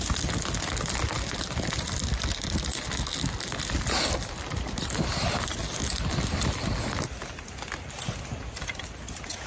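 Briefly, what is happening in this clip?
Wood shavings and dry tinder catching fire in a stainless steel kindling stove.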